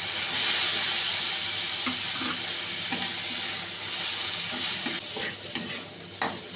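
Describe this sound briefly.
Chopped tomatoes sizzling in hot oil in a wok (kadai) with fried onion, garlic and ginger as they are dropped in and stirred with a spatula.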